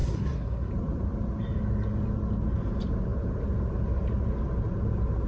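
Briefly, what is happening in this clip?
Car air conditioning running: a steady low rumble with a faint hum, and a few faint ticks.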